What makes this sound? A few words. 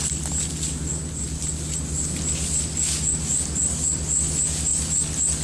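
insect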